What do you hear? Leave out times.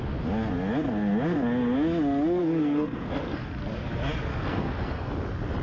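Motocross bike engine heard on board, revving up and down hard as the throttle is worked around the track.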